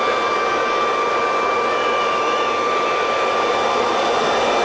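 Electric air blower running steadily: a constant rush of air with a steady high whine, its jet holding a toilet-paper streamer up in the air.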